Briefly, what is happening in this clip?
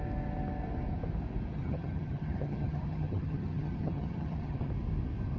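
Long freight train rolling past, a steady low rumble.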